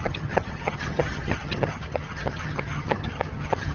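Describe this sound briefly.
Running footsteps on a rubberized running track, a quick, even rhythm of foot strikes, over a low rumble.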